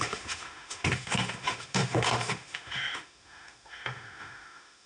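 Sauce ingredients being handled at a tabletop: a wooden spoon, bowl and bottles give a run of sharp clicks and knocks for the first three seconds. Near the end comes a faint trickle as soy sauce is poured from a large bottle onto a wooden spoon.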